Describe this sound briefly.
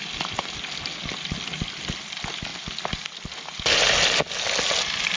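Pieces of catfish deep-frying in hot oil: a steady sizzle with scattered small pops and crackles.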